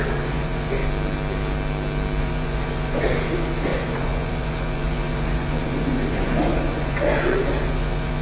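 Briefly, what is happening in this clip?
Steady electrical mains hum with many evenly spaced overtones, with a few faint, brief scattered noises over it.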